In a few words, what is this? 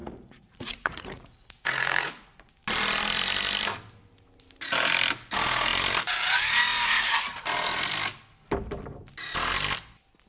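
power tool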